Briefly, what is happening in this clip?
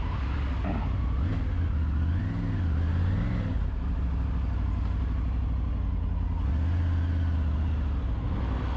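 Triumph Tiger 900 Rally's three-cylinder engine running as the bike pulls away and rides at low speed, its pitch rising and falling with the throttle.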